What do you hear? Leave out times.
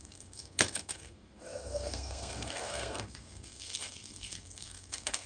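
Small plastic rubbish bags crinkling and rustling as they are loaded and packed into the hopper of a model rubbish truck. Irregular rustles come with scattered sharp clicks and knocks.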